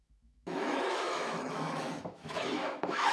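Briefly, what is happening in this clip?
Steel bench plane shaving across a glued-up wooden table top while its show face is flattened: fast, repeated rasping strokes.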